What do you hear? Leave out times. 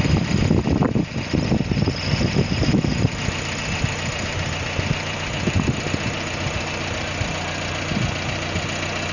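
Willys CJ6 Jeep engine idling steadily.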